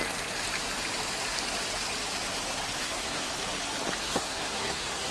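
Steady rushing water noise, with a few faint clicks.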